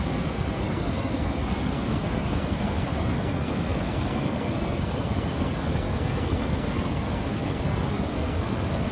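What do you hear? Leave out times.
The Rhine Falls' water rushing in a loud, steady wash of noise.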